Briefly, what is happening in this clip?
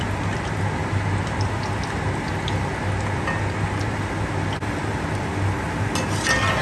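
Kitchen exhaust fan humming steadily while gulab jamun fry in oil.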